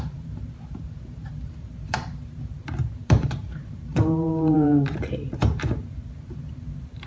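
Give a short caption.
Irregular plastic clicks and knocks of a zoom lens being fitted and twisted onto a Canon DSLR body's lens mount and the camera being handled.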